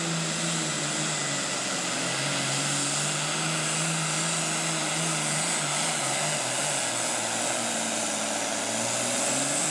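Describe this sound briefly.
Allis-Chalmers pulling tractor's engine running flat out under full load, pulling a weight-transfer sled down the track. The engine note holds steady with a slight waver.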